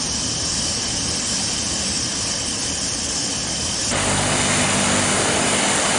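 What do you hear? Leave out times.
Tu-95MS bomber's four turboprop engines running, their contra-rotating propellers turning, a steady drone and rush.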